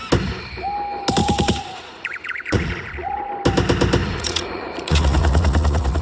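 Automatic gunfire: several short bursts of rapid shots, then a long continuous burst from about four and a half seconds in. A few short whistling tones sound between the early bursts.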